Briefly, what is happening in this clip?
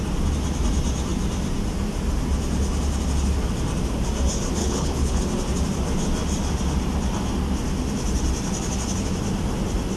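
Pencil scratching on drawing paper in short, irregular strokes, faint, over a low steady hum.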